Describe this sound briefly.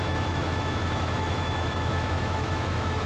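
Diesel locomotive idling at a station platform: a steady low engine hum with a faint, even high whine over it.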